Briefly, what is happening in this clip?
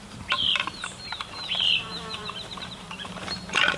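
Dry dead sticks snapping by hand and underfoot, breaking deadwood into firewood: a series of sharp cracks at irregular intervals.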